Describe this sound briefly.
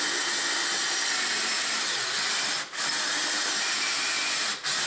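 Hand-held power drill boring through a steel plate with a sharp, larger twist bit, running steadily.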